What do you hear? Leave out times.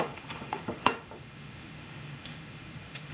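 Metal spoon clinking and scraping against a glass bowl in quick runs while stirring a thick gochujang sauce, over a steady low hum.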